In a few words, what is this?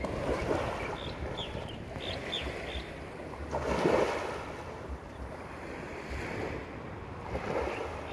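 waves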